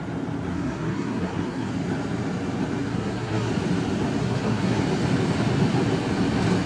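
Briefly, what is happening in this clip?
1902 London United Electric Tramways open-top double-deck tram no. 159 running along street track, its rumble growing louder as it approaches.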